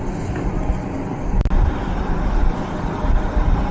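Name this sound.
background noise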